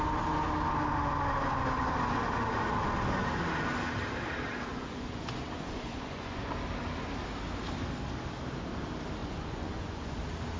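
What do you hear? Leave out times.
City street traffic heard from a moving bicycle.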